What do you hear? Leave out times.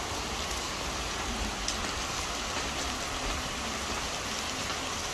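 Steady rain falling.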